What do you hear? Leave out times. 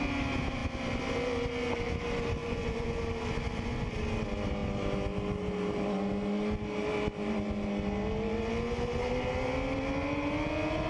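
Yamaha YZF-R6's inline-four engine heard from onboard at racing speed over a rush of wind noise.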